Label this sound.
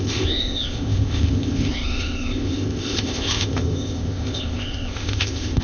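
animal call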